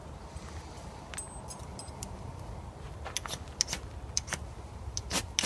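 Ferrocerium rod struck with a steel striker to light a campfire: after a quiet start, a run of quick, sharp scrapes in the second half, the last ones the loudest as sparks shower onto the kindling.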